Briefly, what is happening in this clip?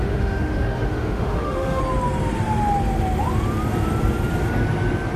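Fire engine's siren wailing, heard from inside the cab.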